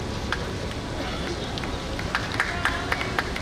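Indoor diving-pool hall ambience: a steady wash of noise from the water and the hall, with faint distant voices and scattered sharp clicks and knocks, several of them between two and three seconds in.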